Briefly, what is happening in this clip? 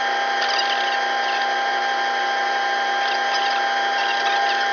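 Engineer's lathe running at 900 RPM with a steady whine, its 6 mm end mill cutting a slot into a brass disc with a light irregular scratching.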